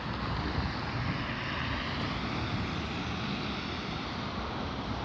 Soundscapes > Urban
cars driving past in rain